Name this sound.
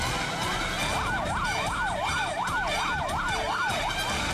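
siren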